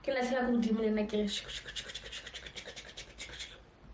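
A woman's voice briefly, then a stainless steel cocktail shaker shaken hard for about two seconds, its metal parts rattling fast.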